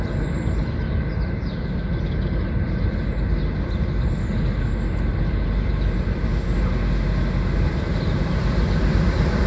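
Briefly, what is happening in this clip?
Rumble of an approaching diesel freight train, led by a new Tier 4 EMD SD70ACe locomotive with empty coal hoppers, growing steadily louder as it nears.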